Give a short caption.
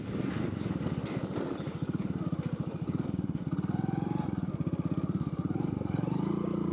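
Hero Splendor motorcycle's single-cylinder four-stroke engine running at low road speed, its exhaust pulsing steadily.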